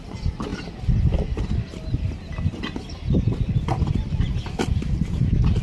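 Hands packing wet clay into a wooden brick mould and pressing it down: dull low thuds and squelching, with a few sharp knocks scattered through it.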